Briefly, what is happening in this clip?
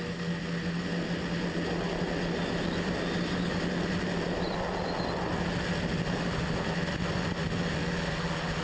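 Tricopter's motors and propellers running in flight, picked up by the camera mounted on the craft: a steady hum with a rushing noise of air and prop wash underneath.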